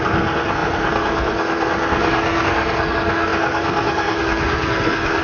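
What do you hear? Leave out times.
Cordless drill motor running steadily with a whine, driving a Drill Paddle propeller that pushes the kayak, with scattered low knocks.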